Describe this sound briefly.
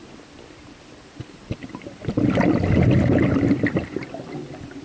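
Scuba diver breathing through a regulator underwater: a short high hiss on each inhale.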